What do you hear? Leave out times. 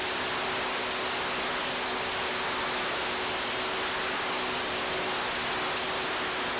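Radio-controlled model Sopwith Pup in flight, heard from a camera on board: a steady rush of airflow and propeller noise over a motor hum that holds one pitch.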